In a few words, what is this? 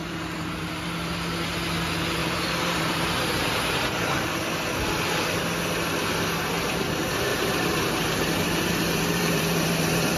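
tractor engine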